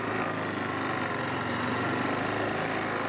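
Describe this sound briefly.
Yamaha ATV engine running steadily under load while the quad drives along a packed snow trail, with a steady high whine over the engine note.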